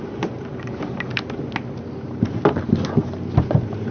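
Hands handling a wrapped cardboard trading-card hobby box: scattered light clicks and taps of fingers and the box against its wrapper and the table, with a few sharper taps in the second half.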